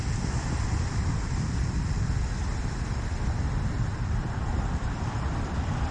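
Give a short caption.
A car driving through deep floodwater on a road.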